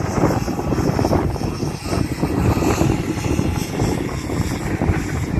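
Wind buffeting the phone's microphone outdoors: a rough, low rumbling noise that rises and falls unevenly in gusts.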